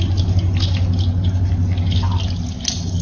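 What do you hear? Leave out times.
Pine cleaner being poured onto a sponge.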